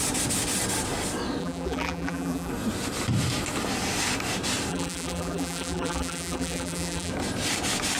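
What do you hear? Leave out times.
A cloth rubbing over an oiled wooden cutting board in short repeated strokes as mineral oil is wiped into the wood, a dry hissing scrub.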